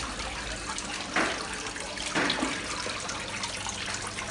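Water running and splashing steadily in an indoor koi pond, with two short louder sounds about a second and a half and two and a half seconds in.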